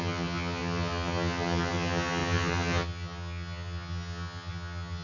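Street traffic: a heavy vehicle's engine rumble and road noise, which drops suddenly about two and a half seconds in to quieter passing traffic.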